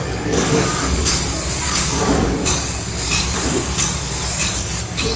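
Steady low hum and hiss of background noise, with faint voices in the distance now and then.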